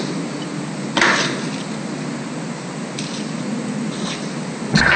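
A steel spoon clinks sharply against a bowl once, about a second in. Near the end comes a louder cluster of knocks as spoons and small bowls are handled on the counter.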